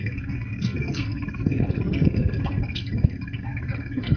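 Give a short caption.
Small aluminium fishing boat's motor running slowly for trolling, a steady low hum, with water splashing and lapping at the hull.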